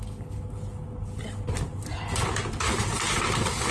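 Handling noise of items being picked up and shown: rustling with scattered clicks, growing louder from about halfway in, with two sharp clicks near the end, over a low steady hum.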